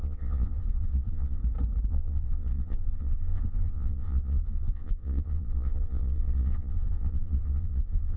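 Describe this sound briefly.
Mountain bike ridden over a rough dirt singletrack, heard from a camera riding along with it: a constant low wind rumble on the microphone, with frequent rattles and knocks from the bike and tyres over the bumps.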